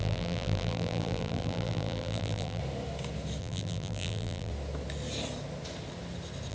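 MDF pieces rubbing and scraping against an MDF board as they are slid and pressed into position, a series of short scratchy strokes mostly in the middle. A steady low hum starts about a third of half a second in and runs beneath them.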